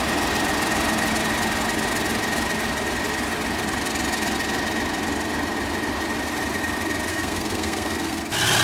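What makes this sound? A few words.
diesel locomotive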